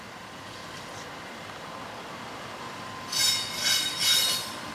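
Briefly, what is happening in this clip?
Diesel locomotives 6010, 6022 and 6044 rolling slowly with high-pitched wheel squeal.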